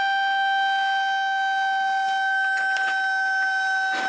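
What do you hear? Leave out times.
A speaker driven by an LM317 voltage regulator wired as an audio amplifier, sounding a loud, buzzy, siren-like tone with many overtones that slowly sinks in pitch. The chip is running at 32 volts without its heat sink, and the tone is "crying". A few brief clicks come through it.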